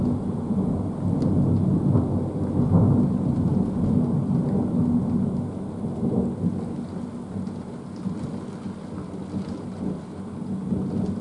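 Thunder rumbling and slowly dying away over several seconds, with rain falling.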